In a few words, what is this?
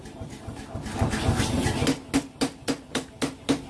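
power hammer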